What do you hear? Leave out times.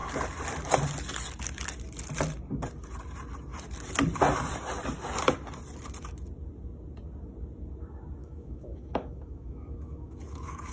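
Cardboard box and honeycomb paper packing wrap being handled: rustling and scraping in several bursts, with a few sharp taps in between.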